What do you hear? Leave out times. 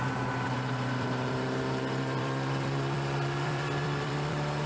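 Open-wheel single-seat race car's engine heard onboard at racing speed.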